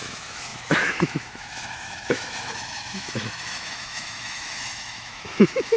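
Firework fountain spraying sparks with a steady hiss, broken by a few short sharp sounds about half a second in and again in a quick cluster near the end.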